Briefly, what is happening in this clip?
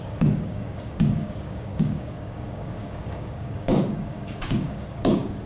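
Pen writing by hand on an interactive whiteboard: a series of about seven short knocks and taps as the strokes of the letters land on the board.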